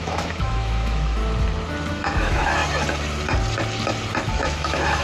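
Onions and green chillies frying in oil in an aluminium pressure cooker: a faint sizzle at first, then from about two seconds in a steel spoon stirs them. It clinks sharply against the pot several times, about three or four knocks a second, while the sizzle grows louder.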